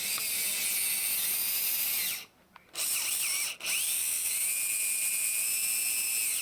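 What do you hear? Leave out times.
Small electric motors and gears of a LEGO model car whining, running in spurts.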